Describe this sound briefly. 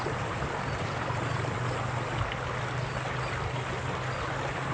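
Steady rush of water flowing along a stone-lined irrigation canal.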